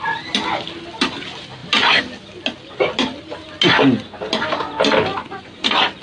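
Metal spatula scraping and clanking against a wok while stir-frying chopped eel and garlic, about a dozen strokes at an uneven pace.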